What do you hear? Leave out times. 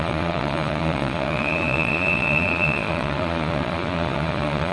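Passenger train hauled by an electric locomotive, running steadily with a continuous rumble and faint steady whining tones.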